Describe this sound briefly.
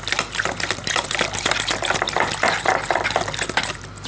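Wire whisk beating a thin batter of milk, oil, sugar and ground walnuts in a glass bowl.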